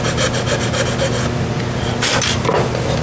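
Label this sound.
scraping tool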